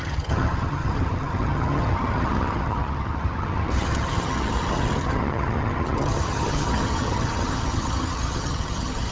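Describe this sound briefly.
Steady rumble of travelling on the road.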